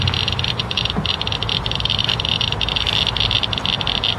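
Inspector EXP Geiger counter chirping very rapidly, its clicks so close together that they run into a dense, irregular rattle. The high click rate is the sign of elevated radiation, about 2 microsieverts per hour on its display. A low rumble lies beneath.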